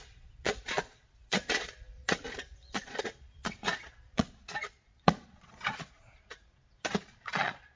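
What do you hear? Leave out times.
A shovel digging a hole in hard, rocky ground.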